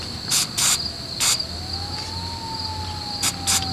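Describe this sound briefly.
Insects chirping steadily in a fast pulsing high trill.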